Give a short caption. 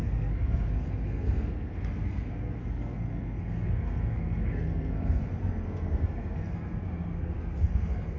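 Scania KUB city bus heard from inside the passenger cabin while driving.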